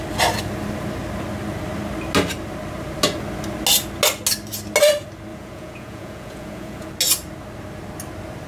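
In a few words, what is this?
spoons and pot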